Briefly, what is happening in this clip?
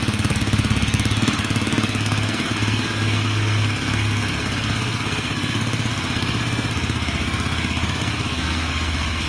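A KSR 125 motard's single-cylinder engine idling steadily, started in the cold after standing unused for a month.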